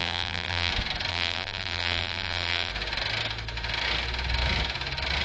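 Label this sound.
winch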